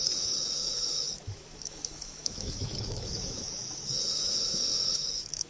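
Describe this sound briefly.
Scuba regulator breathing underwater: a hissing inhale through the demand valve.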